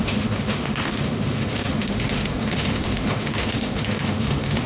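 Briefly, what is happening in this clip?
Plastic microwave-rice pouch crinkling with many small irregular crackles as it is squeezed and handled in the hands.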